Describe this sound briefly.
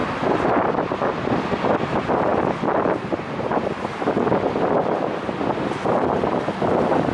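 Busy city street ambience: steady traffic noise with passers-by talking.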